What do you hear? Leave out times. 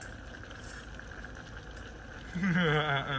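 A steady engine hum.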